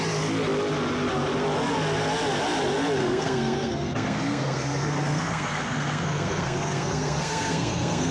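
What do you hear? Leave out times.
Dirt super late model race cars' V8 engines running hard, loud and continuous, the pitch rising and falling as the cars pass and work through the turn.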